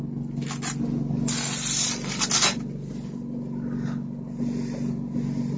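A sanitary pad being torn open and pulled apart layer by layer, with the soft cover and the plastic film inside rustling and ripping in several bursts, the longest and loudest about one and a half to two and a half seconds in. A steady low hum runs underneath.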